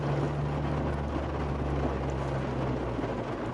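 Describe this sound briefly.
Heavy rain falling on a parked car's roof and windshield, heard from inside the car as a steady rushing noise.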